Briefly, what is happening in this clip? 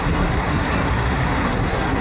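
Steady city road traffic noise.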